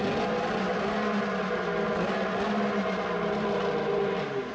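Engine of a partly built two-stroke side-by-side running in the shop, its revs wavering and then falling away near the end as it winds down.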